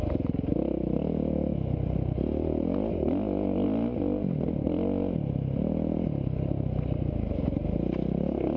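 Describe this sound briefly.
Dirt bike engine on the move over rough ground, its revs rising and falling continuously, sounding muffled and heavy on the low end, with rattling and a few sharp clicks.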